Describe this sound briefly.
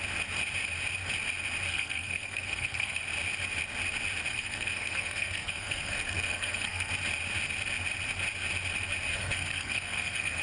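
Car driving at highway speed: a steady rush of road and wind noise with a low hum underneath, unchanging throughout.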